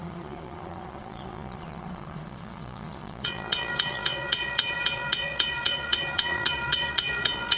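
Level crossing warning bell starting to ring about three and a half seconds in, about two strikes a second: the crossing signals have activated for an approaching train. Before it, a low steady hum.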